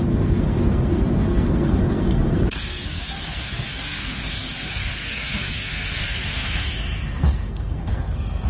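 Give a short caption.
A departing train with a steady engine drone.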